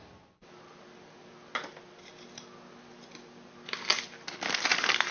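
Plastic bag of shredded cheese crinkling as it is handled, with a short rustle about one and a half seconds in and louder, longer crinkling in the last two seconds.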